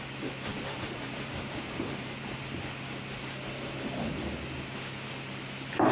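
Hands gliding outward over a sheet of fresh egg pasta wound on a long wooden rolling pin: faint, soft rubbing and swishing of palms on dough and wood, with one sharp wooden knock near the end.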